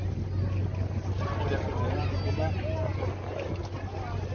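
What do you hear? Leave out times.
Boat engine running steadily with a low hum, under people talking aboard.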